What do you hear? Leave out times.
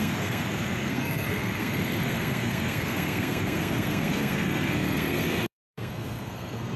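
Steady road-traffic noise: a hum of passing engines and tyres.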